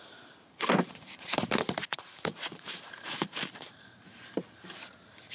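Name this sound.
knocking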